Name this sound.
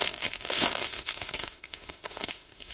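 foil wrapper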